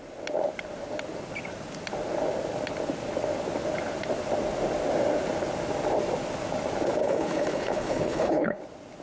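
Underwater noise heard through a submerged camera: a steady rushing water sound with scattered sharp clicks. It cuts off abruptly about eight and a half seconds in, as the camera comes out of the water.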